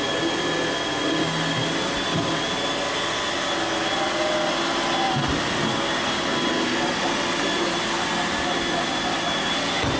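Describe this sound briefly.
Steady whirring of a motor-driven appliance, with a thin high whine over it and a few short knocks.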